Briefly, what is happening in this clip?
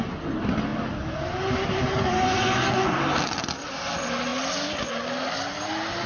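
Drift car engine held at high revs, its pitch wavering.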